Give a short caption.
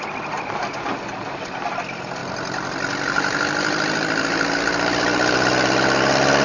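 Subaru Sambar TT kei truck's four-cylinder engine, exhaust split into a dual muffler, heard from inside the cab with a deep burbling note.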